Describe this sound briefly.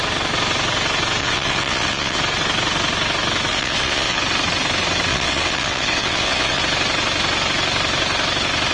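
Turbo diesel engine idling steadily, running on purging cleaning fluid fed from a hanging canister through a hose in place of its normal fuel supply.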